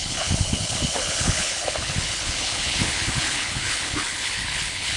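Used sandblasting grit being rubbed and shaken through a fine wire-mesh sieve: a steady gritty hiss, with soft knocks from handling the sieve.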